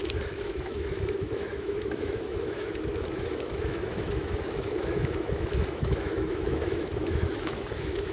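Bicycle tyres humming steadily on a hard-packed sandy track, with wind buffeting the microphone in gusts and a few light clicks.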